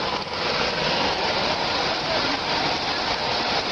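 O-gauge three-rail model steam locomotive and passenger cars running along the track, heard against a steady background din.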